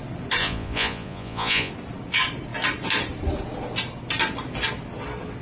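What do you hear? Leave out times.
Small sharp clicks and light clatter as a ceiling light fixture is assembled by hand: a small spanner on a nut, and the housing and parts knocking together.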